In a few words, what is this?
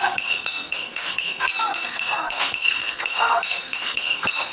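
cutlery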